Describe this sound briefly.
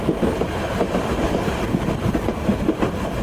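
Passenger coaches of a steam-hauled excursion train running along the track, heard from aboard: a steady rumble and rattle with a stream of short wheel clicks.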